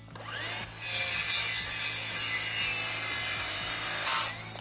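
Cordless circular saw whining up to speed, then cutting through a stack of four cellular PVC column boards for about three seconds, and winding down near the end.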